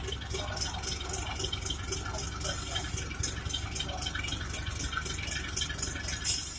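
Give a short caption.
Breda ALn 556 diesel railcar's engine working hard as the train pulls away slowly uphill in first gear: a rapid, even clatter over a steady low drone.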